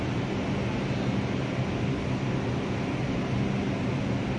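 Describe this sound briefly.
R142-series subway train standing at the station platform with its doors open: a steady hum with a few low, unchanging tones from its onboard equipment.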